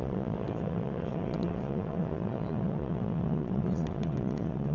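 Car driving in city traffic, heard from inside the cabin: a steady low engine and road drone.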